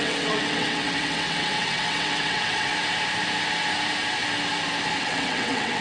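Electric motor of an aircraft electrical-system training bench running with a loud, steady whine. Near the end its tones waver and fall as it begins to wind down while the system is switched off.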